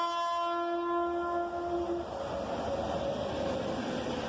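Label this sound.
train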